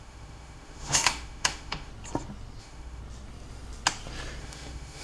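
A few light, scattered clicks and knocks of hands and the phone being moved around the motorcycle, over a faint steady hum. They come as a cluster about a second in and one more about four seconds in.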